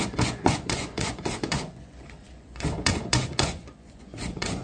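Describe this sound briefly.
Taro corm being grated by hand on the large holes of a flat stainless-steel grater set in a ceramic bowl.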